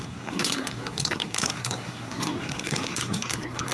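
Wooden marble run being hand-cranked: steel marbles clicking and clattering against plywood tracks and gear parts in a string of unevenly spaced small clacks.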